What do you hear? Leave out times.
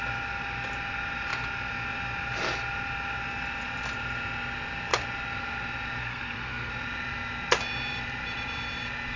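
MiniScribe 2012 MFM hard drive spinning with a steady high whine from its noisy spindle bearings.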